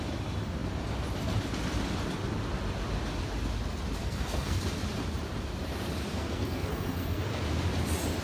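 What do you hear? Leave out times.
Freight cars of a long CN freight train (tank cars, lumber-laden flatcars, boxcars) rolling past close by: a steady, loud rumble and clatter of steel wheels on the rails.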